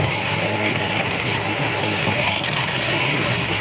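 Several demolition derby cars idling together: a steady, loud low rumble of their engines.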